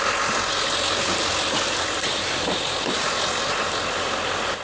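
Steady hum of an idling vehicle engine, with two sharp clicks about three seconds in as the car's door latch is opened.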